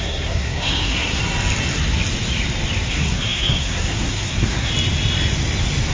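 Outdoor ambience at a football pitch: a steady low rumble of wind on the microphone, with birds chirping and a faint distant shout right at the start.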